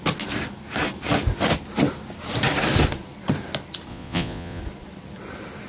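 Folding knife slitting packing tape on a cardboard box: a run of irregular scratchy clicks and short scrapes that stops about four and a half seconds in.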